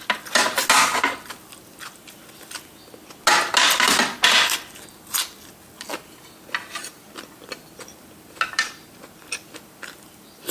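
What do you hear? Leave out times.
Close-miked chewing and biting of pork noodle soup toppings.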